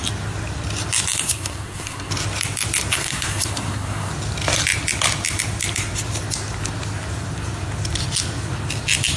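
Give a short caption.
Vegetables being cut by hand with a small knife: crisp cutting clicks in quick bursts, several times over, over a low steady hum.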